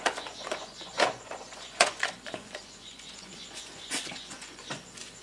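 Newspaper being handled and unfolded, making irregular sharp paper crackles and rustles; the loudest come a little over half a second in and about one and a half seconds in.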